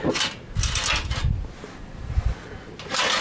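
Steel burner tube being turned by hand on the little metal rails of its circular mount, making metal-on-metal scraping and rattling. There are short bursts in the first second and a longer burst about three seconds in.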